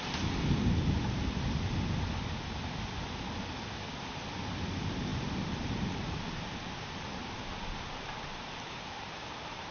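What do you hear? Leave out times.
Steady rain falling, with three long rolls of low thunder rumbling through it.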